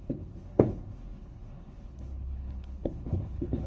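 Crimping pliers squeezing a butt connector onto a wire: a sharp click about a second in, then a few lighter clicks near the end.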